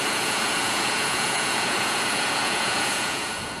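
Steady jet-engine noise on a flight line: an even rush with a faint high whine, easing off slightly near the end.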